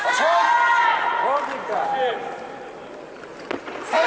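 Arena voices shouting drawn-out calls of encouragement during a barbell clean, easing off after about two and a half seconds. A single sharp knock follows near the end, where the lifter catches the barbell on his shoulders.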